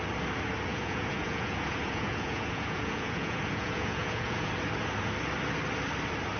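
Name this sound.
machinery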